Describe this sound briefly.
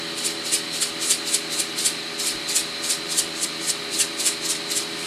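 Metal spoon stirring and tossing diced tomato and cucumber in a bowl.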